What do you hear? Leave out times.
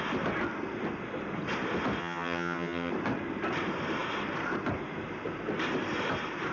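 Steam locomotive working slowly.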